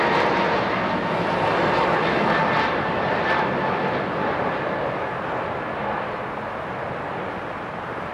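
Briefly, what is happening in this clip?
Boeing 777-200ER twin jet engines at takeoff thrust as the airliner lifts off and climbs out.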